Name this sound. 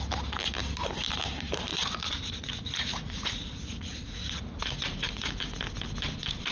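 file and sandpaper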